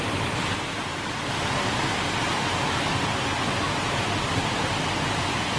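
Steady rush of water pouring over a low concrete weir into the river below.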